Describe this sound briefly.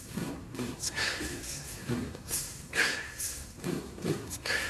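Vocal beatboxing: a steady rhythm of mouth-made kick-drum thumps and hissing hi-hat and snare sounds in the basic "boots and cats" pattern.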